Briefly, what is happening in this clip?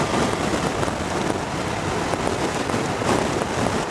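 Steady wind rush on the microphone of a motorcycle at road speed, mixed with engine and tyre noise.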